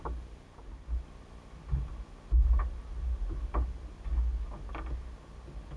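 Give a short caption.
Irregular dull thumps and knocks on a small fibreglass boat's deck and hull as the angler shifts his weight, steps about and handles his rod.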